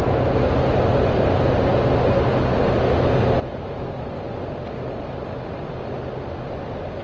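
Steady drone of a Cessna 208B Grand Caravan's single turboprop engine, heard in the cockpit over the headset audio. A loud hiss from an open radio channel lies over it and cuts off sharply about three and a half seconds in, leaving only the lower engine drone.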